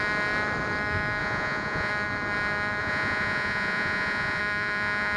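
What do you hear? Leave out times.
Electric motor and pusher propeller of a Bixler foam RC plane in flight, heard from on board: a steady, high-pitched whine of several tones over a rushing noise, holding much the same pitch throughout.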